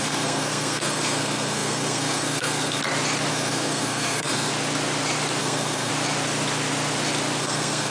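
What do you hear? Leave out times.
Metal lock pick clicking against the pins of a Corbin small-format interchangeable core during single-pin picking: a handful of light, irregular ticks.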